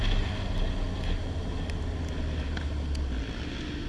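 Sportbike engine running under way, heard from a helmet-mounted camera with wind noise, growing gradually quieter as the bike slows.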